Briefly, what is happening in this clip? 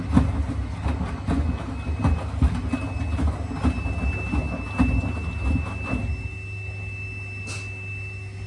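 Miele W4449 front-loading washing machine washing on its Hygiene 60°C programme.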